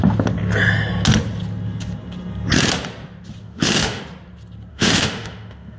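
Impact wrench hammering on the 32 mm output-flange nut of an Alfa Romeo 5-speed gearbox to break it loose, in four short bursts about a second apart, with a few lighter clicks before them.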